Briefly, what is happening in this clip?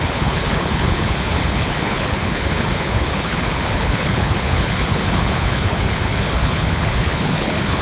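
Water pouring from the open gates of a concrete dam spillway into the river below: a steady, unbroken rush.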